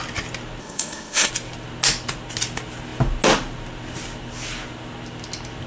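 Scattered light clicks and taps of hard plastic being handled on a desk, the loudest about three seconds in.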